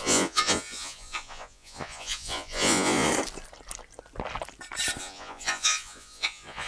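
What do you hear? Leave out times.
Close-miked slurping and gulping of hot and sour noodle broth drunk straight from the pot, in a long run of irregular sips and swallows.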